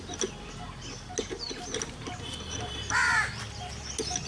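A crow caws once about three seconds in, a single harsh arched call. Light clicks come from the mirror mount being hand-tightened on the scooter, and faint small-bird chirps sit behind.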